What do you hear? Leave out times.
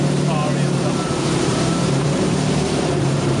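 Ski boat's engine running steadily at towing speed, a low even hum.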